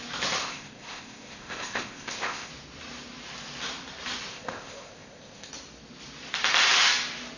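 Plastic bubble wrap crinkling and rustling as it is handled and pulled off, in a run of short bursts with the loudest, longest crinkle about six and a half seconds in.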